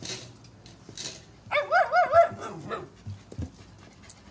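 Husky puppies vocalising: a short burst of high-pitched, wavering yips and whines about one and a half seconds in.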